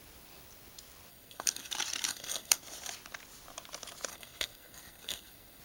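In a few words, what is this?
plastic packaging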